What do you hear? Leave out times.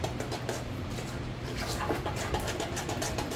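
A utensil stirring thick cornbread batter in a mixing bowl: irregular clinks and scrapes against the bowl, over a steady low hum.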